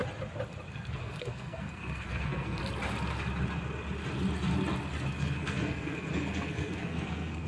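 Steady low engine hum, with water sloshing and lapping as a basket of jujube fruit is swished and rinsed in pond water.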